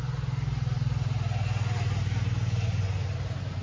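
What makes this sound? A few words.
engine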